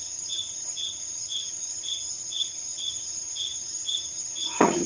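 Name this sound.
cricket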